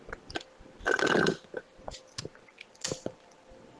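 Mouth sounds of a person drinking through a straw: faint sips and small clicks, one louder half-second slurp about a second in, and a sharp click near the end.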